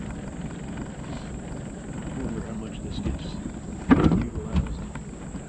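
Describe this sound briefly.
A boat's outboard motor running steadily while under way.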